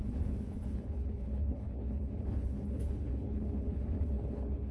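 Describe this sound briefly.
Interior of an intercity seated bus at highway speed.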